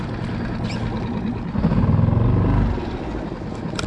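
Small outboard motor pushing a skiff at slow trolling speed, a steady low hum that swells louder for about a second midway. A few sharp clicks come near the end.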